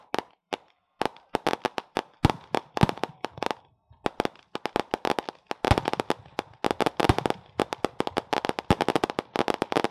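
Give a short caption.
Strings of firecrackers hung beneath a giant paper hot-air balloon going off in a rapid, irregular crackle of pops, broken by a few short pauses.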